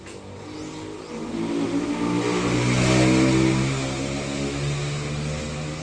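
A motor vehicle passing on the road. Its engine grows louder from about half a second in, is loudest around the middle, then fades away.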